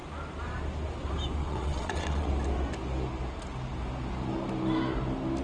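Car engine running nearby: a steady low rumble, with its hum growing clearer about halfway through.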